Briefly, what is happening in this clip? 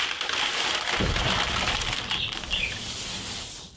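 Budgies flapping their wings.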